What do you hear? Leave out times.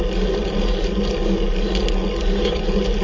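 Steady rumble of wind and road noise on a bicycle-mounted camera's microphone while climbing, with scattered light clicks and rattles.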